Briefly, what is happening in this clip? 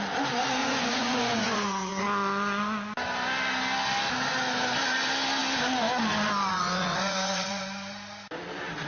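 Rally car engines revving hard and changing gear as cars take bends one after another.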